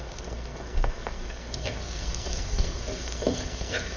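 Ground pork sizzling in hot oil with onions and garlic in a steel wok as it is tipped in and stirred with a spatula, with faint clicks of the spatula against the pan. The sizzle grows a little after about a second.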